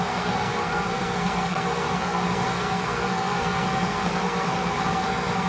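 A steady hum made of several constant tones, the strongest low and one higher, over an even hiss, with no change in level.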